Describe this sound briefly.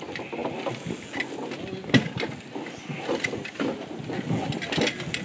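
Footsteps on the wooden plank deck of a rope suspension bridge, with irregular knocks, a couple of them sharper, as two people walk across.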